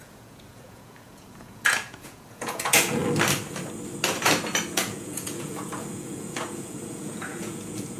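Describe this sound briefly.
Kitchen prep clatter.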